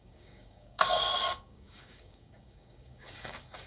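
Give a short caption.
PAX S80 card terminal.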